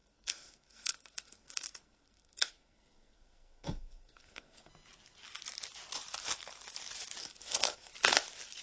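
A knife blade slitting the plastic shrink-wrap on a CD digipak in a few short, sharp rasps, then the film being torn and peeled away with dense crinkling and a loud crackle near the end. A dull thump about four seconds in.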